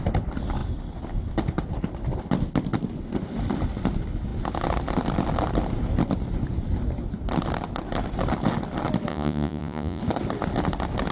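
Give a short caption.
Fireworks display: a dense, continuous barrage of aerial shells going off, with overlapping bangs, booms and crackling and no pause between them.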